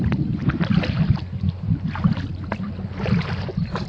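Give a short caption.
Kayak paddle splashing and dripping in river water in short, irregular splashes, under a steady low rumble of wind buffeting the microphone.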